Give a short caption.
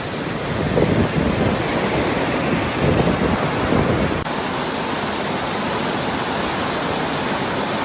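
Stormy seaside noise: rough surf and strong wind make a steady rushing sound.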